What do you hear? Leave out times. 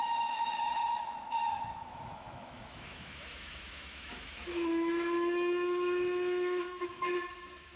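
Several steam locomotive whistles in turn.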